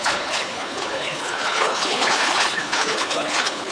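Background chatter of passers-by in the open air: indistinct voices over a steady outdoor hum.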